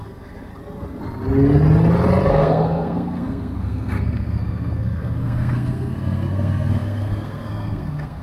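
Motorcycle engine pulling away, its pitch rising as it speeds up about one and a half seconds in, then running steadily at road speed.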